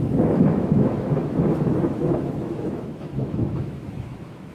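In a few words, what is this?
thunder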